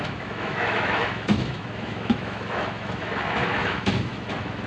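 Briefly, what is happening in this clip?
A small engine running steadily, with intermittent voices and sharp knocks from work on the slab.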